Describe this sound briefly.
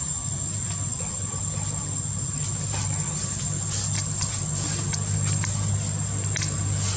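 Steady high-pitched insect trill.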